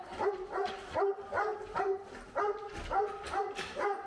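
Sheepdog barking over and over at a steady pace, about three barks a second.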